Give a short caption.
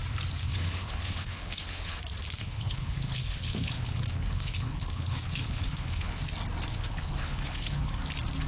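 Water splashing and dripping in many small irregular drops, over a steady low hum.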